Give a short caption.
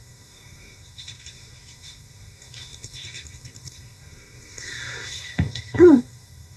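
Scattered small plastic clicks and taps from handling a toy proton pack and action figure.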